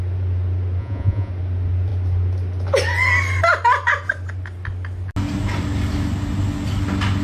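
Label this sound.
voice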